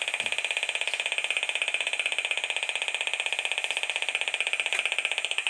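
Magnetic field meter's audio signal: a rapid train of buzzing ticks that slows into fewer, more widely spaced pulses near the end as the measured field drops with the ceiling light switched off.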